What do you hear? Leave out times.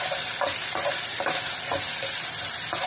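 Chopped garlic, ginger and onion sizzling in hot oil in a nonstick frying pan, with the clicks and scrapes of a wooden spatula stirring them.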